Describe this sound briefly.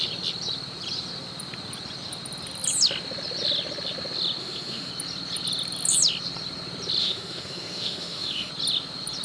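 Wild birds calling over a steady, high-pitched insect drone.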